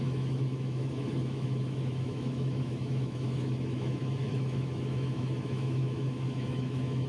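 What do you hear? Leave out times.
Steady drone of an ATR 72 turboprop's engine and propeller heard inside the passenger cabin at taxi power, with a strong low hum and a faint thin steady tone above it.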